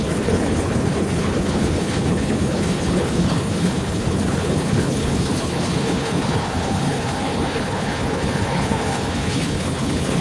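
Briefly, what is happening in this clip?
Cab noise of an Indian Railways diesel locomotive running at speed: a loud, steady din of the engine and the wheels on the track.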